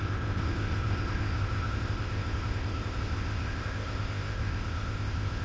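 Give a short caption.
Embraer Tupi's four-cylinder Lycoming piston engine and propeller droning steadily in flight, heard inside the cabin.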